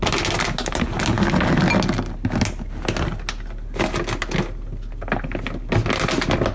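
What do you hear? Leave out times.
Plastic food bags crinkling in repeated bursts as they are handled and frozen berries and nuts are taken out of them.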